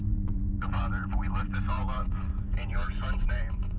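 Voices talking, too indistinct to make out, over a vehicle's engine running with a steady low hum and rumble.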